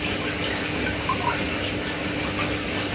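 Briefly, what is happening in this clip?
Steady splashing and trickling of water circulating in a home goldfish aquarium.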